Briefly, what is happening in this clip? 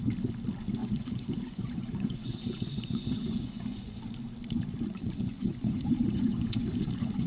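Muffled underwater sound picked up through a camera housing.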